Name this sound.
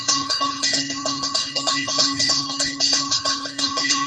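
cow bell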